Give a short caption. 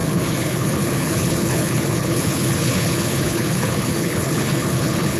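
Water spinach stir-frying in a wok over a high gas flame.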